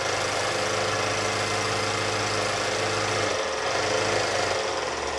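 Mother household sewing machine running steadily to wind a bobbin, the motor hum and the mechanism's rattle going together; the newly repaired bobbin winder is now winding the thread evenly. The low hum drops out about three seconds in, while the rattle carries on.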